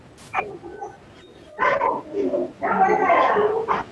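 A nearly silent start with one short click, then a person's voice speaking quietly from about two seconds in.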